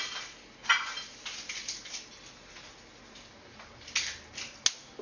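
A few sharp clicks and short crisp crackles from dried guajillo chiles and spices being handled on a comal for roasting. The sharpest click comes near the end.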